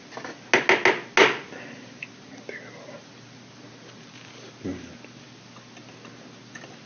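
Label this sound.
spoon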